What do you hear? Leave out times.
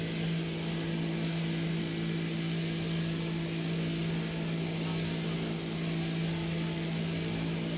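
Electric sheep-shearing machine running: a steady hum with an even hiss over it, unchanging in pitch and level.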